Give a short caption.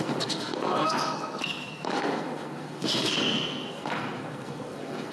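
Tennis rally on an indoor hard court.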